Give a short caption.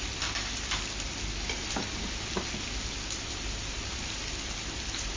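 Pork belly and sausages sizzling in their fat on an electric table-top griddle: a steady frying hiss with a few light clicks of chopsticks against the griddle plate.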